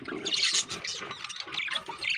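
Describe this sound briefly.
A flock of budgerigars chattering, many birds calling at once.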